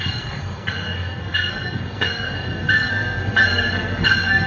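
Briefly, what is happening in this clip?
MARC bi-level commuter train passing with a steady low rumble.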